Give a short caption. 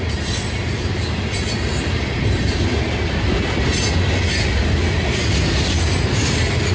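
Florida East Coast Railway freight locomotive's multi-chime air horn blowing for a grade crossing: a short blast, a longer one.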